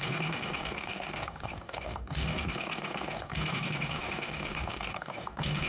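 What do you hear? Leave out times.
Alyn Foundry RLE model hit-and-miss stationary engine running.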